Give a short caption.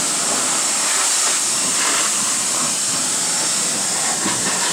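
Pressure washer spraying, a steady, loud hissing jet of water blasting the grime off a car's vinyl seats, floor and door jambs.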